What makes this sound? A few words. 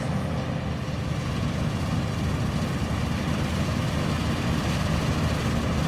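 combine harvester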